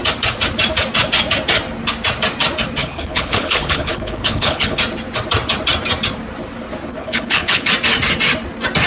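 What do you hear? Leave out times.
Wood lathe turning a bamboo piece: the motor hums steadily while a hand-held turning tool scrapes and cuts the spinning surface in rapid rasping bursts that come and go as the tool is worked along.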